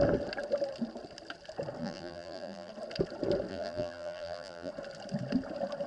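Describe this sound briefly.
Underwater sound picked up by an action camera in its waterproof housing: an irregular wash of moving water against the housing.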